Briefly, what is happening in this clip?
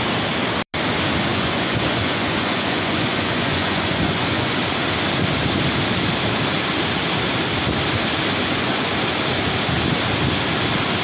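Kempty Falls waterfall.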